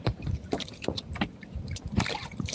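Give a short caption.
Water lapping and dripping against a small wooden outrigger boat, with scattered small clicks and knocks.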